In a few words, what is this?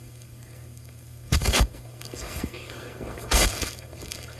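soccer ball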